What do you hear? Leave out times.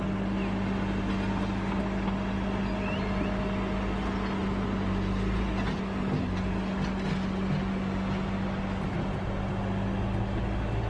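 Bobcat T595 compact track loader's diesel engine running under load while its pallet forks lift a broken concrete sidewalk slab.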